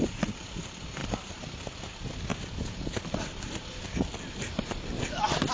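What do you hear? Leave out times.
A steady low hiss.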